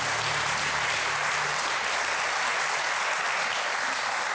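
Studio audience applauding, a steady dense clapping from many hands.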